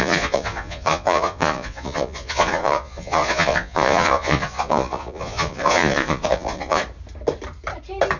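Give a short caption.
Plastic sport-stacking cups clacking rapidly and continuously as two stackers build up and take down their stacks in a practice cycle run.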